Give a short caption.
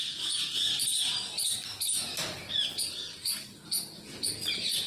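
Many birds chirping at once.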